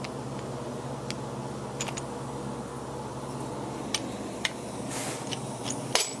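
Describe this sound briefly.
Steady machine hum with scattered small metallic clinks and taps as small end mill cutters are handled and set down.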